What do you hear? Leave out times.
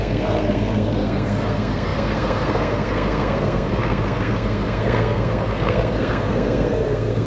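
Several military helicopters' rotors and turbine engines running as they lift off and fly past low overhead, a steady, fast chopping beat under a constant engine roar.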